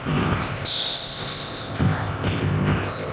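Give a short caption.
Basketball game in a gym: a ball bouncing on the court, with many short high sneaker squeaks and the echo of the hall.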